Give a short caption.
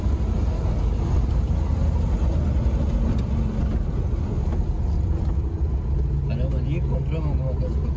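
Lada Niva's engine and road noise heard from inside the cabin while driving, a steady low drone that holds an even level.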